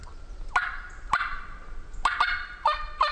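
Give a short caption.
Turkey mouth call blown by a hunter to imitate a hen: a few spaced yelps.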